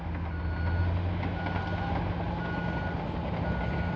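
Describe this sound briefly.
Caterpillar D10T bulldozer's V12 diesel engine running steadily.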